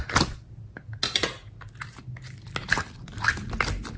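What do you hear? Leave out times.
Hands squishing and stretching glossy slime.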